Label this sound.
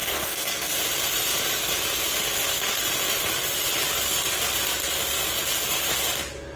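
welder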